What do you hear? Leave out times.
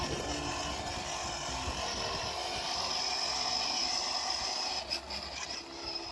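Battery-powered ride-on toy car's electric motor whirring steadily as it drives along a concrete sidewalk.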